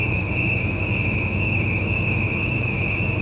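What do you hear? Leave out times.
Chorus of crickets chirping steadily, one unbroken high-pitched trill.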